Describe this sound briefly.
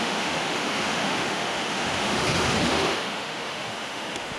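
Sea surf washing up on a shallow beach: a steady hiss of small breaking waves.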